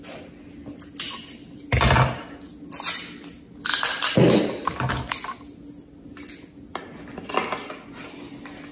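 Plastic clacks, clicks and rustling from a new angled broom's plastic head and metal handle being handled and fitted together. The sounds are irregular, loudest about two seconds in and again around four to five seconds in.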